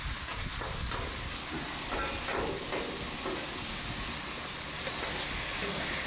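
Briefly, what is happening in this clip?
Ground beef and canned chicken sizzling on a hot Blackstone flat-top griddle, with metal spatulas chopping and scraping across the steel surface in repeated sharp clacks.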